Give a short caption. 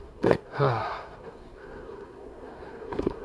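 An e-bike ridden over a rough, sandy trail: tyres rumbling on the ground and the bike rattling.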